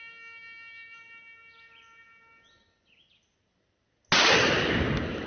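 Black-powder charge going off: one sudden, very loud blast about four and a half seconds in, dying away over the next two seconds. Before it, a steady held tone fades out, followed by a moment of near silence.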